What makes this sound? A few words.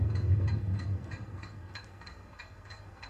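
ticking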